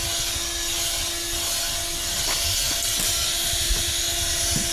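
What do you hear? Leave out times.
Stick vacuum cleaner running with a steady motor hum and hiss, its floor head rubbing over tatami matting and now and then knocking against things.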